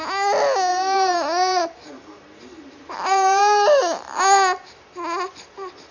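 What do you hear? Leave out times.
A two-to-three-month-old baby vocalizing in three long, wavering wails.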